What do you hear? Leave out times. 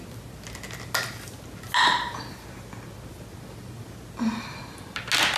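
A small glass baby-food jar and a plastic spoon being handled: a few light clicks and clinks.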